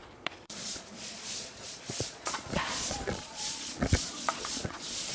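Several stiff long-handled stick brooms sweeping a concrete yard: repeated overlapping scratchy swishes, about two to three strokes a second, starting about half a second in, with a few knocks.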